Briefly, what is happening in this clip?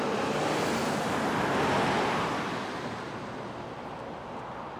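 A car driving off.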